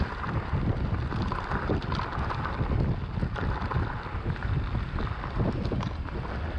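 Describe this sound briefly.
Wind buffeting the microphone of a handlebar-mounted camera on a mountain bike, over the rumble of tyres rolling on a dirt and gravel trail, with scattered clicks and knocks from the bike.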